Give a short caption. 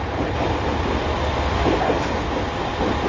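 Diesel railcars running in a station yard: a steady low engine rumble with wheel-on-rail noise and a few clicks.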